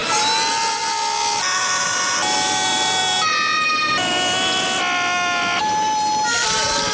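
A loud series of held pitched tones that jumps to a new pitch about once a second, with a sliding rise at the start and a sliding glide near the end, over a noisy backdrop.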